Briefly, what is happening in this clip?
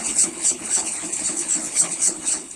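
Metal spatula scraping and knocking against a metal kadai in quick, irregular strokes as a thick masala is stirred and fried.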